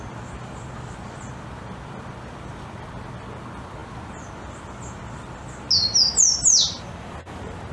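Golden-crowned warbler (pula-pula) singing. Faint runs of thin high notes come early on and again about four seconds in. Near the end a loud, short phrase of slurred whistles rises and falls, over a steady background hiss.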